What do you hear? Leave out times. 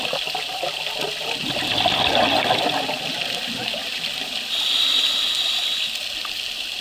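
Scuba diver breathing through a regulator underwater: a short hiss of inhalation.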